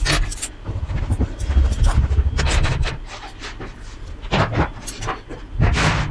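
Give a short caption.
Small metal construction-kit parts (perforated strips, nuts and bolts) clinking and scraping as they are handled.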